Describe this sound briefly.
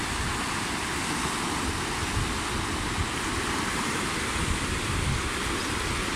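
Muddy floodwater of a swollen urban stream channel rushing past at speed: a steady, unbroken rushing noise.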